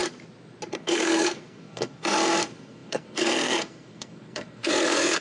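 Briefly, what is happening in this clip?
Power drill-driver with a socket spinning loosened bolts out of a Club Car golf cart transmission case, one bolt at a time.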